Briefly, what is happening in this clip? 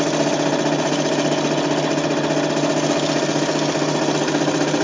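Super 8 film projector running steadily, its motor and film transport making an even mechanical whir and clatter.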